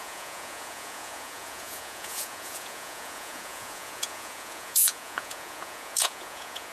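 A drink can's pull tab being worked open: a few small metal clicks and two sharp cracks a little over a second apart, over the steady rush of a river.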